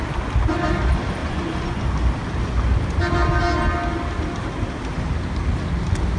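Vehicle horns honking three times over a low rumble. The middle honk is the longest, at about a second, and the last, near the end, is higher pitched.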